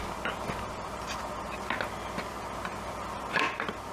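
Scattered light clicks from a Sur Ron's drive chain as it is handled and moved over its sprocket, with one sharper click about three and a half seconds in. The chain is fitted to a new 60-tooth rear sprocket and was just described as clicking.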